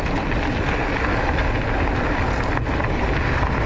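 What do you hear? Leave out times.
Rumbling wind on the microphone of a mountain bike descending a gravel road at speed, with the tyres rolling over loose gravel.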